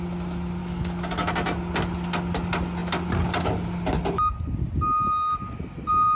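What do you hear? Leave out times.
Split-body rear-loader garbage truck running its hydraulics with a steady hum while a plastic recycling cart is tipped into the hopper, with clanks and rattles of the cart and falling recyclables.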